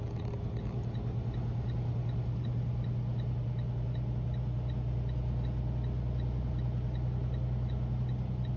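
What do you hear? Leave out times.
Semi truck's engine running steadily as heard from inside the cab, with road noise.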